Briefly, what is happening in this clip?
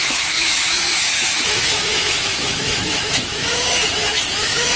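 A power tool's electric motor running steadily throughout, its pitch wavering up and down.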